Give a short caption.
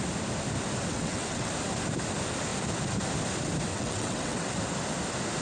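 Dam spillway discharging, a steady loud rush of water and spray, with wind buffeting the microphone.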